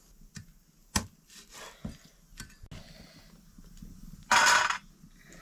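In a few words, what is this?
kitchen utensils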